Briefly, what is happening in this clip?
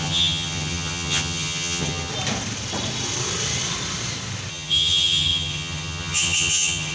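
Street traffic: the engines of an auto-rickshaw and motor scooters passing.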